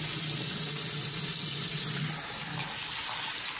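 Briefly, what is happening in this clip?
Kitchen faucet running into a sink while rice is rinsed in a plastic colander, a steady rush of water.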